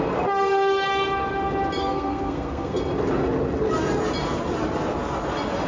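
A small shunting locomotive sounds its horn in one steady blast of about two seconds, starting about half a second in, over the low rumble of the locomotive moving slowly along the track.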